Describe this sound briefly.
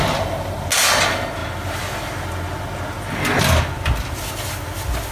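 Built-in wall oven door opened with a thunk, a scraping clatter as the baking pan goes onto the wire rack.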